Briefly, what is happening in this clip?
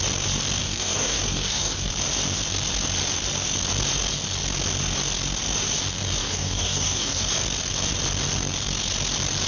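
Flow-through ultrasonic cleaning tank running: water pours from a hose into a stainless-steel tray under ultrasonic drive, giving a constant hiss with a high whine on top and a low hum underneath, unchanging throughout.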